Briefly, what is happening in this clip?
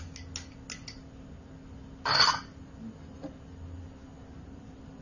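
Small glass bowls clinking and tapping against a stainless steel mixer-grinder jar and against each other as ingredients are tipped in and the empty bowls are stacked on a plate: a scattered string of short clinks and knocks.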